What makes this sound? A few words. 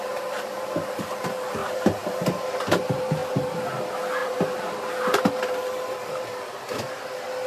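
vacuum cleaner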